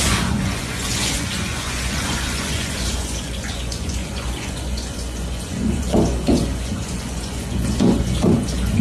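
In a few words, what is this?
shower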